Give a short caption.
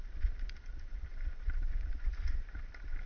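Mountain bike riding fast down a loose, rocky trail, heard through a helmet camera's microphone: a steady rumble of wind buffeting the microphone, with sharp knocks and clatters as the wheels strike rocks.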